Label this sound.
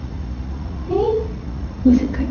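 woman's voice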